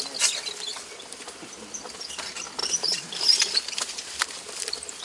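Wooden ox cart rolling over a dirt track: scattered knocks and clatters of the cart, with short high-pitched chirps throughout.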